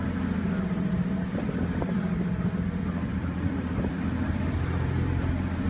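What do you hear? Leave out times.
A tour boat's engine running with a steady low drone, under a constant rush of noise.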